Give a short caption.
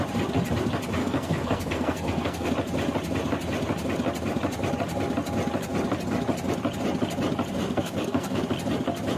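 Old 18 HP black horizontal diesel engine running steadily with a fast, even chug, belt-driving a mini flour mill.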